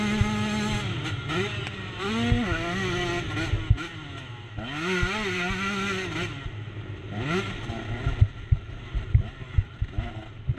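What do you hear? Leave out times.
KTM 125 two-stroke motocross engine revving hard and falling back again and again as the rider works the throttle and gears.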